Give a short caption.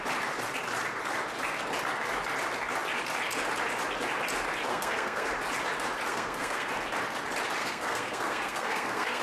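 A brief near silence.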